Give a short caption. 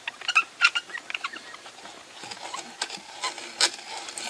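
Carpenter's hand brace turning a 32 mm auger bit into a wooden board: irregular crackling clicks and scraping as the bit's screw point and cutters bite into the wood, going on throughout.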